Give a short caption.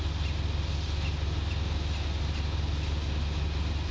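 Steady, loud low rumble of a ship's engines and machinery, unchanging throughout, with faint steady whining tones on top.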